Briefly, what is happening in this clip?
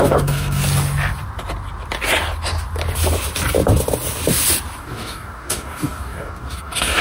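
Pages of a large hardcover art book being turned by hand: faint paper rustles and swishes, with a few louder page turns scattered through.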